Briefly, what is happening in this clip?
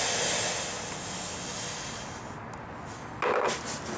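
A freshly cast, still-hot gold bar quenched in a bucket of water, hissing as it cools.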